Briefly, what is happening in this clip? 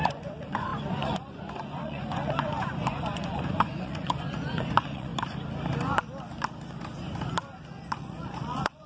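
Voices of people talking nearby over steady open-air background noise, with frequent irregular sharp clicks and knocks.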